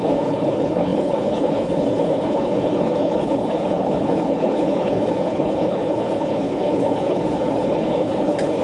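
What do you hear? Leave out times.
Steel tools clinking against a steel bench vise as a hot bar is clamped in its jaws: a few separate metallic clinks.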